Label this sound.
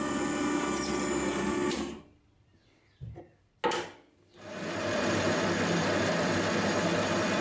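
bandsaw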